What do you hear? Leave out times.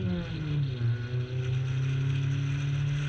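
A Honda CRX race car's four-cylinder engine, heard from inside the cabin, pulls slowly up in pitch under light throttle.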